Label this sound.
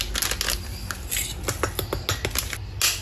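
packaging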